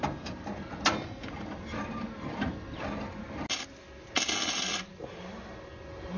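Electric arc welder crackling and hissing in short bursts as a bead is struck on steel that is taken for stainless, the longest burst lasting under a second about four and a half seconds in, with a few sharp clicks and taps between.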